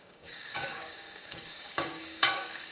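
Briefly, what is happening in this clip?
Tofu slabs sizzling in an oiled cast-iron skillet as they are turned with a metal spatula.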